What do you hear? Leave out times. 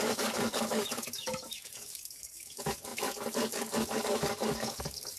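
Rapid, irregular tapping and scraping from hand work on bamboo, with a faint hollow ringing under the taps. It stops briefly several times and ends shortly before the close.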